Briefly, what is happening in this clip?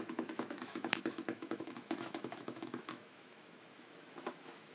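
Rapid scratching and tapping on a cardboard box, many small clicks in quick succession.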